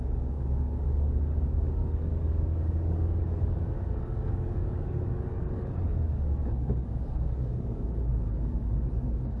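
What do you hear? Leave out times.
Car being driven, heard from inside the cabin: a steady low rumble of engine and road noise.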